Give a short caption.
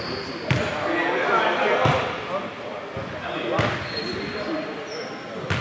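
Basketball bouncing on a hardwood gym floor amid players' shouts and chatter echoing around a large gym.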